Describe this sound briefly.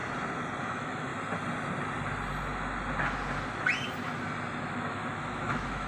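Terex TLB 740S backhoe loader's diesel engine running under working load with a steady high whine, its note deepening in swells several times as the backhoe swings and digs.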